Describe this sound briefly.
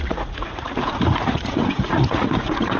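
Several piglets eating from a feed tray: quick, irregular crunching and chomping of the feed, with a few low grunts.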